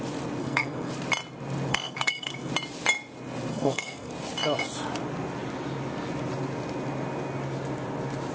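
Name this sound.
glass bottles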